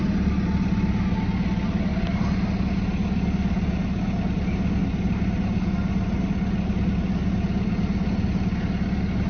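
Isuzu recovery truck's diesel engine idling steadily, a low even hum.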